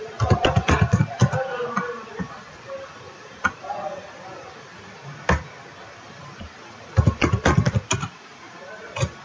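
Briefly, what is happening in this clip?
Computer keyboard typing in short bursts of keystrokes separated by pauses.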